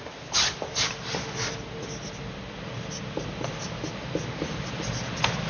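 Marker writing on a whiteboard, with light taps and scratches of the pen strokes.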